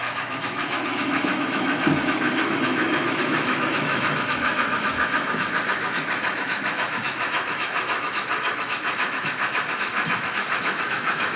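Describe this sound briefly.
HO scale Märklin model trains running on the layout.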